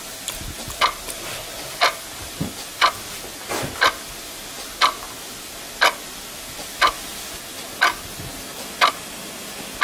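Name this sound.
clock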